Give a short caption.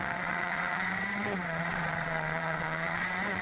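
TM K9B 125cc two-stroke shifter kart engine heard onboard.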